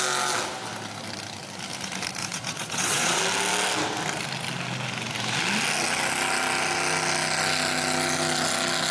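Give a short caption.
An engine revving up and down.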